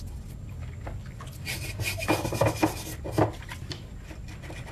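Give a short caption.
A brush scrubbing a greasy metal chainsaw housing in rapid, uneven strokes.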